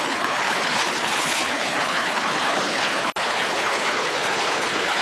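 Swift river water rushing steadily, broken off for an instant about three seconds in.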